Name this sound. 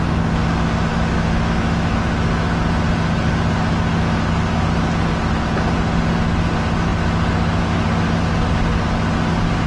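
engine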